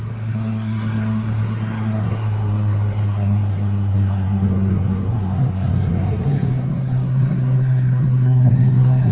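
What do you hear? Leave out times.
Race car engines lapping a dirt circuit, revving hard, with the pitch climbing and dropping again and again as the cars accelerate and lift for the corners.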